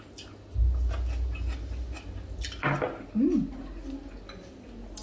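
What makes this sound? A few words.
platter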